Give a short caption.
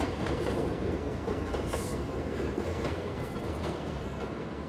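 New York City Subway train on the elevated J/M line running through the station.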